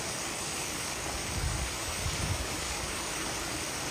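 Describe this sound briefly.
Steady rush of water pouring over the rock ledge of an artificial waterfall into a pool.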